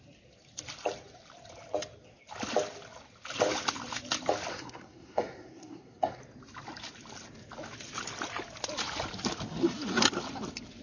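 Hands splashing and sloshing in shallow muddy water while grabbing at a fish, in irregular slaps, with a run of splashes about three and a half seconds in and a loud one near the end.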